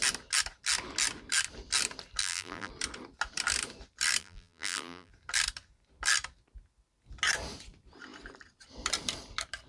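Ratcheting screwdriver clicking as it tightens the cable clamp screw of a metal electrical box, about three clicks a second at first, then fewer and further apart until they stop about two-thirds of the way through. Fainter handling noise follows.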